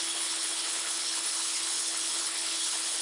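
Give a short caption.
Cordless drill at slow speed turning a Hario Skerton Pro ceramic burr coffee grinder, grinding beans.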